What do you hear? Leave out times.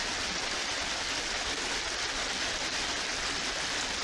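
Heavy rain falling steadily.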